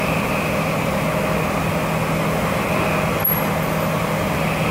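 Steady background hum with faint steady tones in it, unchanging throughout, and a single short click about two-thirds of the way through.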